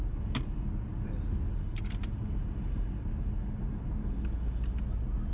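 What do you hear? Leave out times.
Steady engine and road rumble inside a moving car's cabin.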